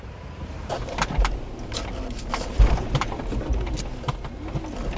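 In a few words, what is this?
SUV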